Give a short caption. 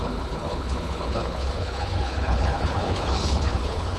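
A tram running, heard from inside behind the driver's cab: a steady low rumble from the running gear, with a few sharp clicks.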